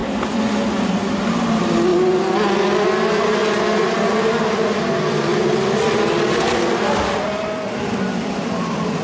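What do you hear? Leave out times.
Formula 3 race cars' engines running at high revs.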